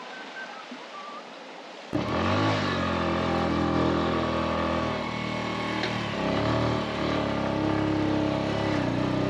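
Rushing water of a river in flood, then, about one and a half seconds in, an abrupt change to a motorcycle engine running on a rough dirt track, its pitch rising and falling with the throttle.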